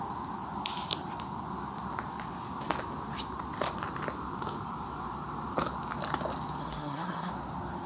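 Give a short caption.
Insects trilling steadily in one high, unbroken note over a low rumble, with a few faint clicks.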